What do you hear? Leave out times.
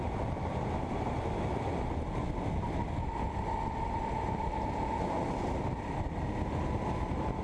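Sodi kart engine running at racing speed, its pitch rising and falling gently as the kart goes through the corners, over a steady rushing noise.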